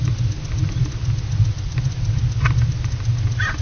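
A barn owl in its nest box picking and tearing at a rat carcass, heard as faint scattered ticks and scratches over a steady low rumble. A few short high chirps come near the end.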